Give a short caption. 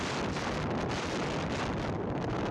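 Wind buffeting the microphone from a moving vehicle, a loud steady rush with the vehicle's road noise underneath.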